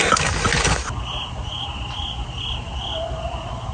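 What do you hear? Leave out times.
A man laughing briefly.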